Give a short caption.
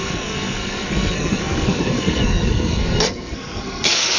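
A steady low rumble with faint steady tones.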